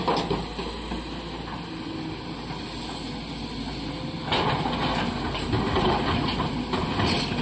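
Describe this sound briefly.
SANY SY225 hydraulic excavator's diesel engine running steadily under load, with four loud bursts of clattering rock as the bucket tips blasted stone into a steel dump-truck body and scrapes into the rock pile.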